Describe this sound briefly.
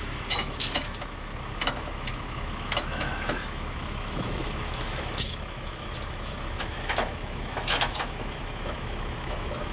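Heavy diesel truck engine idling steadily, with scattered sharp metallic clinks and clanks of a steel chain being handled, about a dozen over the first two-thirds.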